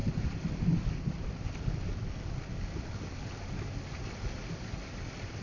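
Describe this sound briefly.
Heavy wind-driven rain lashing a car in a thunderstorm, heard from inside the car: a steady rushing noise.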